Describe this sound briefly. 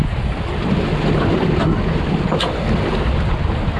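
Wind buffeting the microphone over the low, steady running of the catamaran's twin Mercury Verado outboards, with a few light clicks and knocks scattered through.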